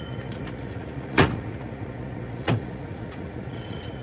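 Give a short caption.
Inside the cab of an ex-CIE A class diesel locomotive, its General Motors diesel engine running with a steady drone.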